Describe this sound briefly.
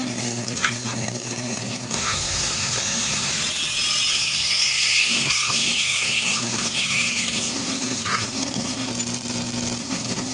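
Stick (shielded metal arc) welding: the electrode's arc crackles and sizzles steadily, with a steady hum beneath.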